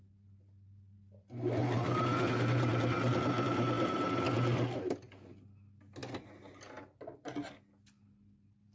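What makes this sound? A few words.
sewing machine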